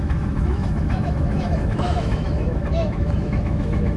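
Steady, loud low engine rumble of a ferry as it comes alongside the dock, with faint voices in the background.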